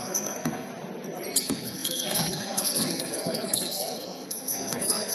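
Basketball game in a gym: the ball bouncing now and then on the court, high sneaker squeaks, and faint players' voices.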